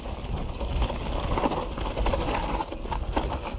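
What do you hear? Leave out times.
Mountain bike riding down a leaf-covered dirt trail: tyres rolling and crunching over dry leaves, with the bike's chain and parts rattling and clicking over bumps and wind buffeting the microphone.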